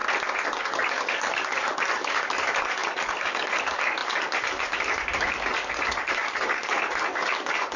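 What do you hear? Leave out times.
A roomful of people applauding: steady, dense clapping that holds throughout.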